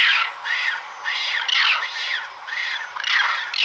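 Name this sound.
animal calls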